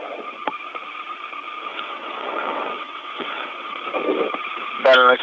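Open radio channel hiss with faint steady tones on the space-to-ground communications loop. About four and a half seconds in, a voice comes in over the radio.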